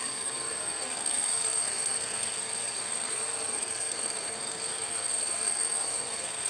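Steady machine noise, an even rush with several constant high whining tones, unchanging throughout.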